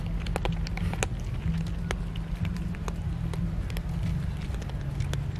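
Several cats crunching dry kibble: irregular sharp crunches and clicks, over a steady low hum.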